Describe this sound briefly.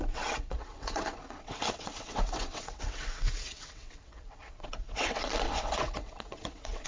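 Wrapper plastic and foil trading-card packs crinkling and tearing while a football card hobby box is unwrapped and opened and its packs are pulled out.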